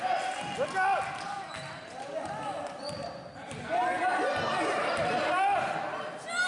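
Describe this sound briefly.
Basketball dribbled on a hardwood gym floor, with many short sneaker squeaks as players cut and stop, and spectators' voices echoing in a large gym.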